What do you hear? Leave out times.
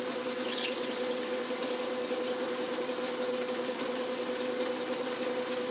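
Wards Logan metal lathe running steadily with a constant hum while its tool turns down a brass blank held in the chuck.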